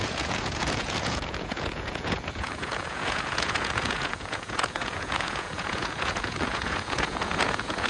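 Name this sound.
wind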